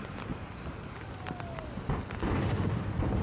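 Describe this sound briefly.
Fireworks going off.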